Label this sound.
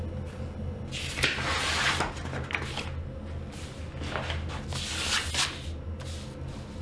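paper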